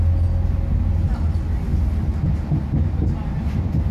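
Running noise inside a moving passenger train: a steady low drone with rumble, and a few knocks from the wheels over the track in the second half.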